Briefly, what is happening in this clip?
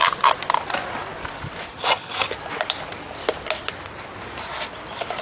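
Plastic juice cups and their snap-on lids and straws being handled, giving a scatter of sharp clicks and crackles.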